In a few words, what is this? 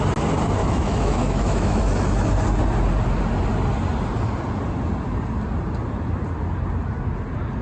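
road traffic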